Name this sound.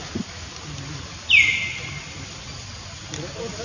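bird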